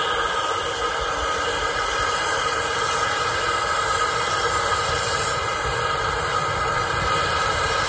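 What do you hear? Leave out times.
Baldwin narrow-gauge steam tank locomotive working away from a standstill, with a loud hiss of steam from its open cylinder drain cocks.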